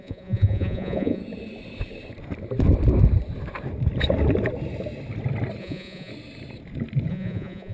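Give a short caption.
Scuba regulator exhaust bubbles heard underwater.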